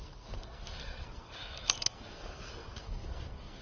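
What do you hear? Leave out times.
Small metal clicks and clinks of pliers working a hook out of a musky's mouth, over a steady low wind rumble on the microphone.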